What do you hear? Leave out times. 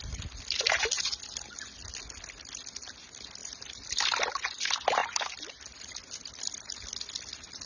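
Water pouring steadily from the open end of a pipe and splashing onto rock.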